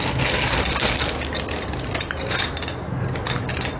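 Clear plastic wrapping crinkling as a stainless steel push-button pepper grinder is pulled out of its bag. This is followed by a few light clicks and taps as the metal grinder is handled.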